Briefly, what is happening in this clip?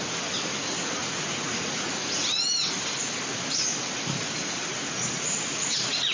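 Rainforest ambience: a steady hiss under a constant high-pitched insect drone.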